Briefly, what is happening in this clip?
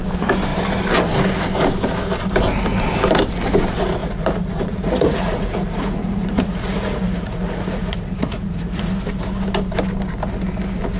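Hands working a stretchy nylon sleeve onto the plastic Airbelt bumper of a SEBO canister vacuum.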